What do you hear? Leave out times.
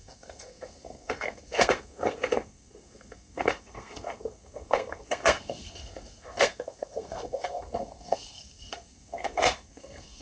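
Plastic VHS tape cases and a cassette being handled and opened by hand: irregular clicks and knocks, with softer rubbing of plastic between them.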